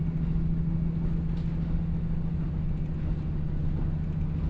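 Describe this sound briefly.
Onboard running sound of a KiHa 54 diesel railcar, its twin Niigata DMF13HS diesel engines working under power as it accelerates up a grade, over wheel-and-rail rumble.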